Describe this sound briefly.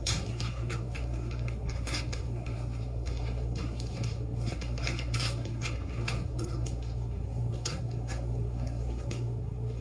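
Scattered small clicks and taps of a clamp bolt being lined up and worked into the handlebar clamp of a small LED bike light, over a steady low hum.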